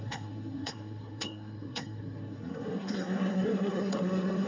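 Regular hammer blows on metal, about two a second, over a steady machine hum. About two and a half seconds in the sound changes abruptly to a different steady machine hum, with one more knock near the end.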